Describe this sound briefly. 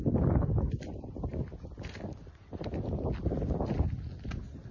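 Wind buffeting the microphone in uneven gusts, with scattered sharp clicks and knocks.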